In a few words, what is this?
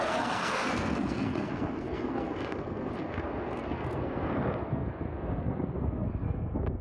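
jet aircraft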